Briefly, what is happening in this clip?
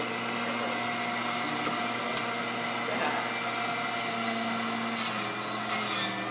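Electric juicer motor running with a steady hum as baby cucumbers are pressed down its feed chute.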